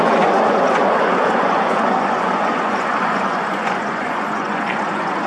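Steady outdoor background noise, an even rushing hiss with no distinct source, and a faint click about four and a half seconds in.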